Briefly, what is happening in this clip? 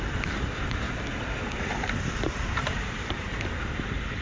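Hands splashing in shallow floodwater and pulling wet grass and twigs out of a clogged curbside storm drain inlet, with many small splashes and scrapes, as the cleared drain starts to take in running water. Wind rumbles on the microphone.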